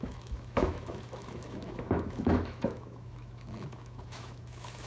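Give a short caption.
Plastic shopping bag crinkling and rustling as handfuls of hamster bedding are scooped out of a clear plastic cage and stuffed into it, in two longer spells of rustling. Several sharp knocks of hands and a plastic toy against the cage come in between.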